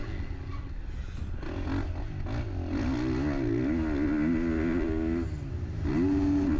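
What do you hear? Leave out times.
KTM 450 four-stroke single-cylinder motocross bike engine being ridden hard: it revs up and backs off again and again, its pitch climbing and dropping through the gears.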